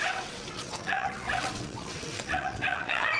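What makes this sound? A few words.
dog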